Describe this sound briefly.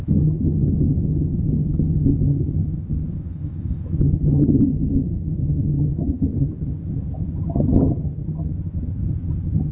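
Scuba regulator exhaust bubbles and moving water gurgling and rumbling against a chest-mounted underwater camera as the diver rises to the surface, with scattered knocks.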